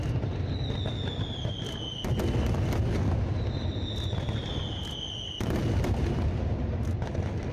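Daytime fireworks display: a dense, continuous barrage of shell bursts, booms and sharp cracks. A falling whistle sounds about a second in and again about four seconds in.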